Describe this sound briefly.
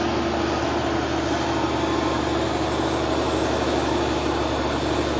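Diesel engine of a semi-truck pulling a heavily loaded double-trailer tanker up a long mountain grade, heard from inside the cab as a steady, loud drone.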